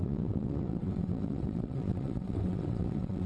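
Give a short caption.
Drone motors and propellers whirring continuously, heard close up through the camera carried on the drone.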